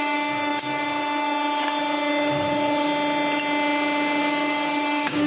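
Friction welding machine running with a steady, constant-pitched hum. A faint click about a second in and a sharp click near the end, after which the hum gets slightly louder.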